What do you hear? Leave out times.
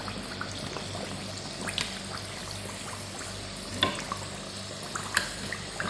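Balushahi rounds deep-frying in hot oil in a black pan, the oil sizzling and bubbling steadily. A few sharp light clicks come from the metal spoon used to turn them.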